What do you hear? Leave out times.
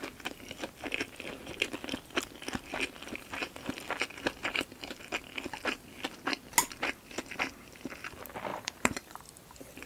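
Close-miked chewing: a person working through mouthfuls of shumai and steamed rice, a dense run of small wet clicks and crunches.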